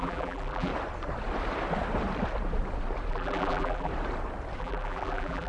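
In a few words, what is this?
water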